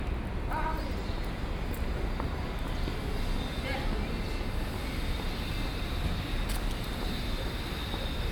Pudong New Area, Shanghai - In the Atrium Plaza
In the Atrium Plaza, Discharge, The crowd, Electric cars, Binaural recording, Zoom H6+ Soundman OKM II